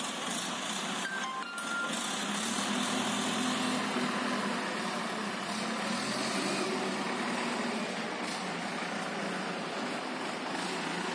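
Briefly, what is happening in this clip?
Forklift truck running, a steady engine noise with faint clicks and knocks.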